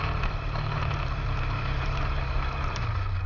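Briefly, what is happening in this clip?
An off-road vehicle's engine running while riding over sand dunes, its pitch repeatedly rising and falling as the throttle is opened and closed. A steady rush of wind on the microphone runs underneath.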